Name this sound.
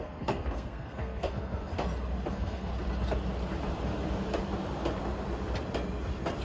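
steam train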